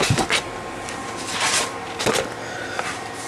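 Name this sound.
paper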